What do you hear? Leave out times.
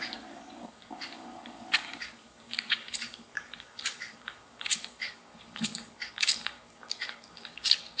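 Orange tabby kitten sucking milk from a nursing bottle.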